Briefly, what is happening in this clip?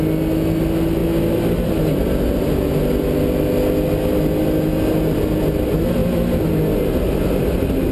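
Porsche race car's engine heard from inside the cabin under hard acceleration. Its pitch climbs through each gear and drops sharply at the upshifts.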